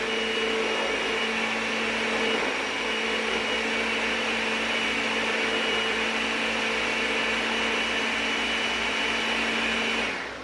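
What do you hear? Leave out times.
Countertop blender blending a smoothie.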